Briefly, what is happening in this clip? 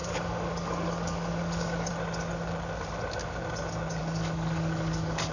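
Outdoor ambience.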